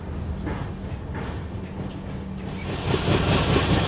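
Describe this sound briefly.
Passenger train running, its wheels rumbling steadily on the track.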